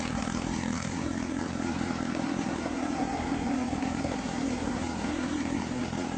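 Engine of the vehicle towing a sled on a strap, running at a steady speed; its pitch dips and then rises just before the end.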